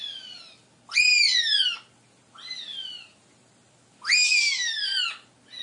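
African grey parrot whistling a repeated call, five times about a second and a half apart. Each call is a quick upward sweep that falls away in a long descending whistle, louder and softer calls alternating.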